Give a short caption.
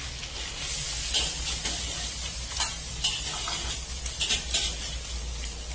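Scrambled eggs frying in a metal wok with a steady sizzle, while a spatula repeatedly scrapes and knocks against the pan as they are stirred.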